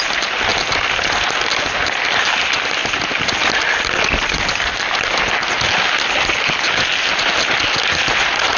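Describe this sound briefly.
Tyres rolling over a loose gravel dirt track: a steady crunching hiss thick with small clicks and rattles of stones and the bike shaking over the ruts.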